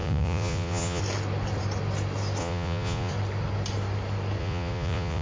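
Eating noodle soup: scattered small clicks of a metal fork and spoon against a ceramic bowl, with soft wet sounds of stirred noodles and chewing, over a steady low hum.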